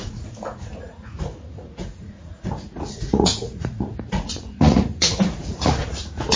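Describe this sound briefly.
Husky-type dog playing rough on a couch, mouthing and tugging at a person's hand, with short vocal sounds from the dog and scattered rustles and clicks of the blanket and mouth throughout.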